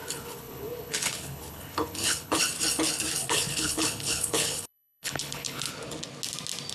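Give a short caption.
Wooden spatula stirring dry lentils, coriander seeds and sesame seeds while they dry-roast in a nonstick pan: faint, irregular rattling and scraping of the seeds.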